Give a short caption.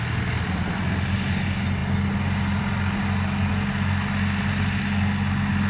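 Universal 445 DT tractor's diesel engine running steadily as the tractor drives across the field with its mounted sprayer.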